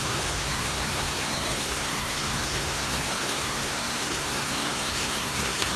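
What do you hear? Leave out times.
Heavy typhoon rain falling as a steady hiss.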